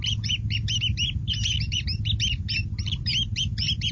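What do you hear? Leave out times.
Kingfisher nestlings begging in the nest burrow.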